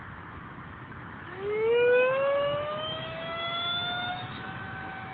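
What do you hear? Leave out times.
Kyosho Tornado R/C model jet's engine spooling up.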